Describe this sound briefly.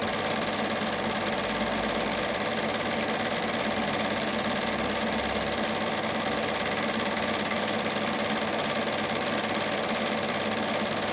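Standard 8 cine projector running: a steady mechanical whirr with constant humming tones.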